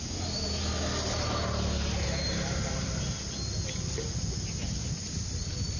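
A motor vehicle passing by: its engine rumble swells to a peak about one and a half seconds in, then fades. Under it runs a steady high insect drone.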